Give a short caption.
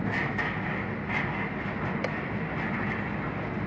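Straw briquette machine running steadily under load while extruding briquettes. It makes a loud, continuous mechanical drone with a low hum and a few sharp clicks scattered through it.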